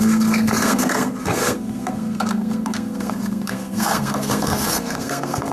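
Cardboard packaging being handled: irregular rubbing and scraping of card with several small sharp knocks, over a steady low tone.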